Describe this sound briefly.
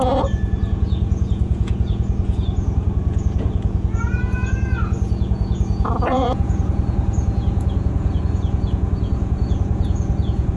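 Chickens clucking now and then.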